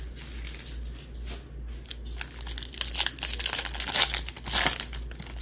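Shiny foil wrapper of a baseball card pack crinkling and tearing as it is ripped open by hand, the rustling louder in the second half.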